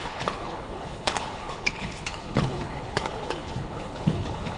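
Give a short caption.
Badminton rally.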